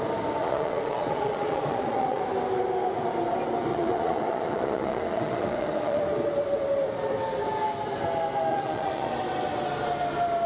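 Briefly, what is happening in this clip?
JR West limited-express electric train rolling into the station and slowing.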